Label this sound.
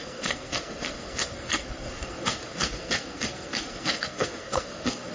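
chopping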